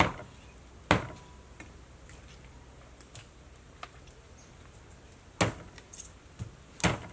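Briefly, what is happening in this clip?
Water pouring and splashing as a raw pig's leg is washed in a metal basin, with a quick run of rhythmic washing strokes.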